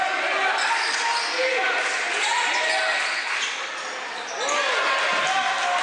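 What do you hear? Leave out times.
Basketball game sounds in a school gym: ball bounces and crowd voices.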